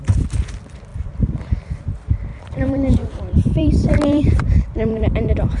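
Other people's voices talking in the background, heard in short snatches, over irregular low thumps of footsteps and a handheld phone being carried, with one sharp knock just under half a second in.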